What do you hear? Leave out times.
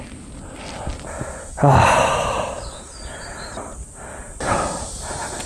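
A hiker's heavy breathing and sighing from the exertion of a hot uphill climb.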